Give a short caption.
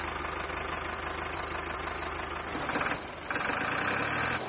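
Tractor-style engine running steadily with a fast, even knock.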